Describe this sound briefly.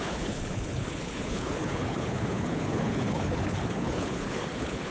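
Sea surf washing and foaming against a rocky shore, with wind buffeting the microphone.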